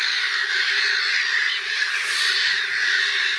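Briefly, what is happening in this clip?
A steady, faint chorus of many birds calling in the distance, with no single call standing out.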